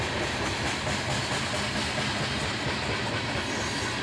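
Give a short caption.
Coal hopper cars of a freight train rolling past: a steady, loud rumble of steel wheels on the rails, with repeated clicks as the wheels pass over the track.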